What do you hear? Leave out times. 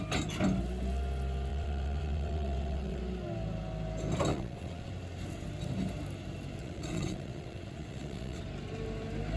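Caterpillar 277D compact track loader with its diesel engine running.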